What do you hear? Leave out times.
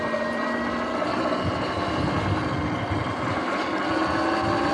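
Sur-Ron X electric dirt bike under way.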